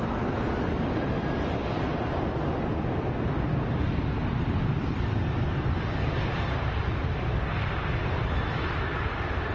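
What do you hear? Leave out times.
Twin jet engines of a Boeing 737 at takeoff power during its takeoff roll: a loud, steady rushing noise that swells slightly now and then as the aircraft passes.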